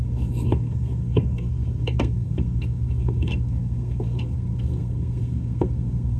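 Pipe cleaner scrubbing inside the brass sleeve bearing of a Sony TC-K65 capstan motor, cleaning out old grease: faint, irregular scratchy clicks over a steady low hum.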